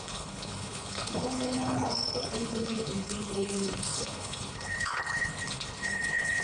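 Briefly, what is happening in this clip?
Garlic, onion and ginger sizzling in hot olive oil in a pot, with scattered clinks and knocks from a spoon, a glass jar and dishes.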